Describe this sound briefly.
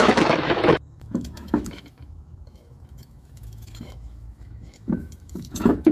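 Steel pry bar scraping on concrete and clanking as a heavy semi-truck wheel is levered up onto its hub.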